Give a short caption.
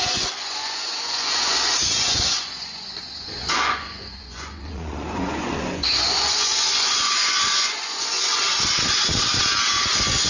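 Angle grinder cutting through rectangular mild-steel tube, a harsh high-pitched grinding that comes in long stretches.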